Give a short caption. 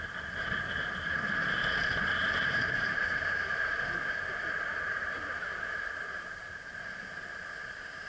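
Chairlift running.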